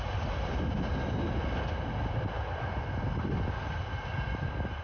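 Freight train's wagons rolling away on the track, a low rumble with scattered faint wheel knocks, fading steadily as the tail of the train moves off.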